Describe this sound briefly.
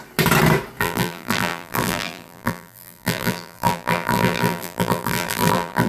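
Popcorn kernels popping fast and irregularly in the kettle of a Great Northern GNP-800 popcorn machine, over the steady hum of the kettle's stirrer motor. The batch is nearly done: the popping has begun to slow and the kettle heat has just been switched off.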